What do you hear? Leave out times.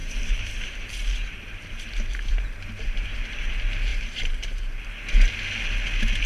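Wind buffeting a helmet-mounted action camera while a Kona mountain bike's tyres rumble fast down a wet dirt trail. The bike rattles over the rough ground, with a few sharp knocks from bumps and landings.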